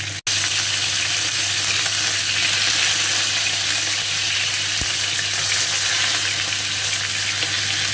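Bacon-wrapped beef fillet steaks sizzling steadily as they sear in a very hot pan, turned with tongs to sear their sides. The sizzle cuts out for an instant just under half a second in.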